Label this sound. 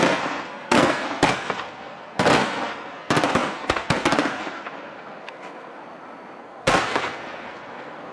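fireworks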